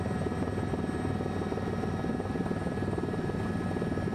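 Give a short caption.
Helicopter cruising, heard from inside the cabin: a loud, steady engine and rotor drone with a few constant whining tones over it.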